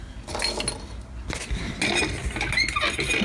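Handling clicks and clinks as a steel watch case is set into a timegrapher's clamp, with one sharp click about a second in.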